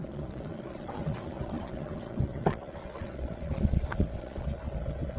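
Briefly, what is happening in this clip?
Scattered knocks, clicks and low thumps of fish being handled and lifted out of a bass boat's livewell, over a steady hum.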